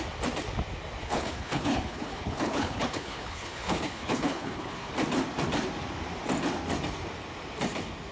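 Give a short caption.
Tobu 50070-series electric train passing close by, its wheels clacking over the rail joints in quick pairs of beats over a steady running rumble.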